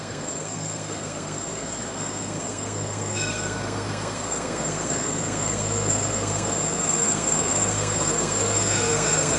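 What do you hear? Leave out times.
Tram running along the street.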